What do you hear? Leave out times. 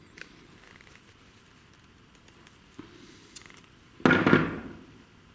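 Needle-nose pliers and braided nylon starter cord handled on a wooden workbench: faint rustling and a few small clicks.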